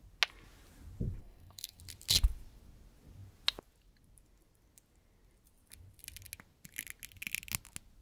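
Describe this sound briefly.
Velcro hook-and-loop strips on wooden toy fruit and vegetable pieces being pulled apart, a crackly ripping sound that comes in repeated bursts with short pauses between.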